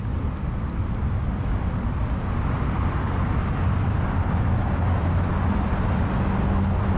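Road traffic on a city street. A motor vehicle's low engine hum grows louder in the second half.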